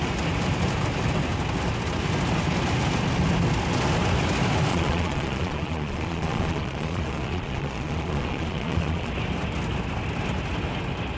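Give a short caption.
Steady rain, heard from indoors behind a rain-streaked window.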